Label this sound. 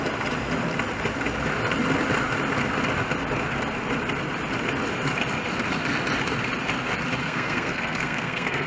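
model train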